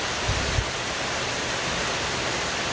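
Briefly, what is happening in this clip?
Heavy rain falling on forest leaves, a dense steady hiss.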